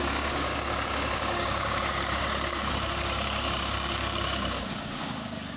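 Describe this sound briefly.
A vehicle's engine running steadily while it drives along.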